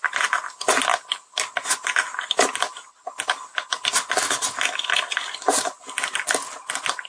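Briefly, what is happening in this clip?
Close-up small handling sounds of SMD soldering: steel tweezers and a soldering iron tip tapping, clicking and scraping on a small circuit board. The clicks come irregularly and densely, in short clusters.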